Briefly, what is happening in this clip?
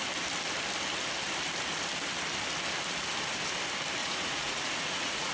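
Heavy rain pouring steadily onto gravel and puddled concrete, an even hiss.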